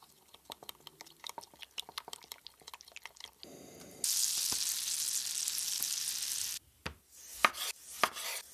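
Metal spoon stirring a thick sauce in a glass bowl, with quick small clinks and scrapes. From about three and a half seconds in comes a steady sizzle of bread slices toasting in a frying pan. It gives way to a few sharp knocks among bursts of sizzling, and there is one tap at the very end.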